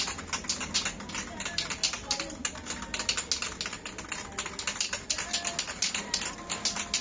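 Aerosol spray-paint can of primer being shaken, its mixing ball rattling in quick, sharp clicks, several a second.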